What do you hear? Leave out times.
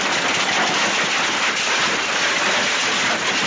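SSI Quad four-shaft industrial shredder tearing up vacuum cleaners: a loud, continuous crackling and crunching of plastic and metal being cut apart.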